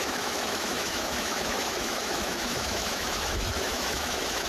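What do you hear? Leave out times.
Small moorland waterfall pouring into a stream.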